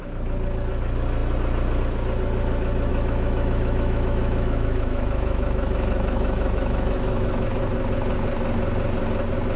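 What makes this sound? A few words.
forklift engine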